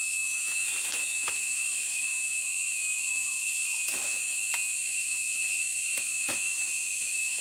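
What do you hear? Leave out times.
A steady, high-pitched insect chorus: a constant shrill hiss with a thin ringing tone under it. Scattered light clicks and knocks come through it at irregular times.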